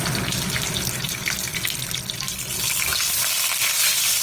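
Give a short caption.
Long purple eggplant halves sizzling as they shallow-fry in hot oil in a pan.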